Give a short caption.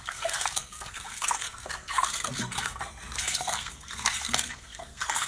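Water splashing and sloshing in a bathroom sink basin as a hand scoops and rubs water over a baby monkey, in a run of irregular small splashes.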